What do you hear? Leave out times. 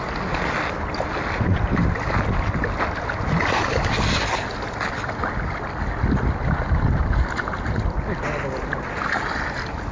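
Wind buffeting a phone's microphone in uneven gusts, with a few short crunches from steps on a gravel bank.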